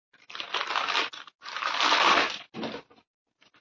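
Thin plastic packaging bag crinkling and rustling as a baby bib is drawn out of it. It comes in a few noisy bursts, the loudest about two seconds in.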